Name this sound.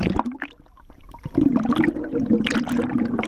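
water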